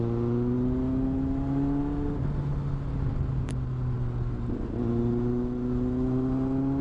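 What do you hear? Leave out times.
Motorcycle engine pulling along, its pitch climbing and dropping several times as the throttle opens and closes, with wind and a steady hiss from the wet road underneath.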